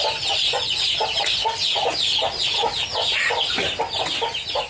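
Chickens clucking with chicks peeping: a steady stream of short low clucks, several a second, under many high, falling peeps.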